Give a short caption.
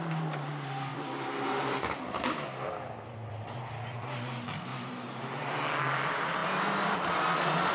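Rally car engines revving hard, the pitch climbing and dropping again and again as they shift up through the gears, over several separate passes.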